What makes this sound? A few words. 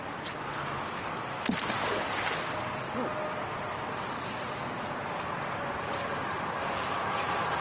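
magnet splash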